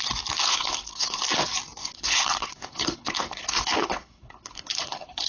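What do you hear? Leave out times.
A Panini football card pack's wrapper being torn open and crinkled by hand.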